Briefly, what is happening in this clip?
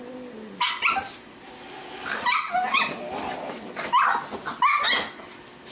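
A pug barking in short, sharp yaps, about fifteen barks at irregular intervals.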